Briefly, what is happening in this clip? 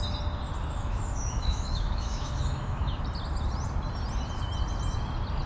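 Outdoor ambience picked up by a Clippy EM172 lavalier mic on a Rode RodeLink wireless system in a noise-floor test: several birds chirping and whistling in quick short phrases over a low, steady rumble.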